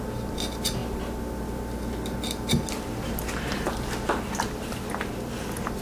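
Handling noise as a slimy burbot is turned over on a bamboo cutting board: scattered light taps and clicks of the fish and knife against the wood, with one dull thump near the middle. A steady low hum runs underneath.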